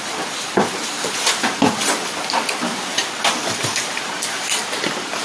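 Close-up eating and drinking noises: scattered wet mouth clicks and smacks of chewing, with two sharper knocks about one and two seconds in.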